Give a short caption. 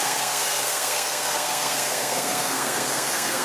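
Kranzle K10/122TS electric pressure washer running, its 40-degree jet from a long lance spraying steadily onto concrete paving with an even hiss of water, over a steady low hum.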